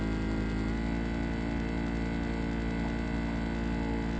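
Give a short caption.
Boat engine running steadily under way, a low drone whose tone shifts a few times.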